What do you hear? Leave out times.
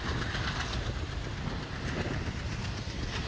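A passenger train's coach running at speed, the wheels rattling on the rails under a steady rush of air, heard at the open doorway of the moving coach. The noise is loud and steady.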